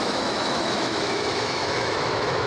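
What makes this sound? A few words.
jet airliner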